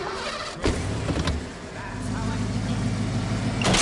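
A car engine starts with a sharp onset about a second in and runs steadily at a low hum. Just before the end comes a sudden loud crash as one car is driven into the side of another.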